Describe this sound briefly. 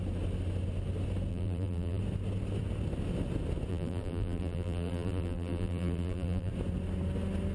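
Heavy wind rush and buffeting on an outside-mounted camera at track speed, over the 2003 Honda Accord Type S's 2.4-litre four-cylinder engine running through its custom duplex exhaust.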